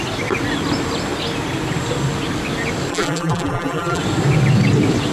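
Small birds chirping in quick short calls over a steady outdoor background, with three sharp knocks: about half a second in, midway, and near the end.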